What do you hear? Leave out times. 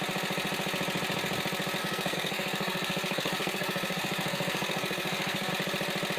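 Wisconsin ABS single-cylinder air-cooled engine running steadily at a constant speed while driving a generator, with an even, rapid pulse.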